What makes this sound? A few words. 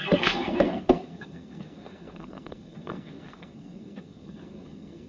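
horse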